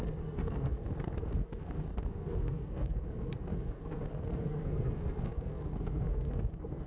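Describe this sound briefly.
Steady wind rush on the microphone and road rumble from a road bike ridden at time-trial speed, with occasional faint ticks.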